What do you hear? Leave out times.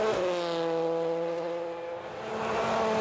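Rally car engine at high revs as the car passes.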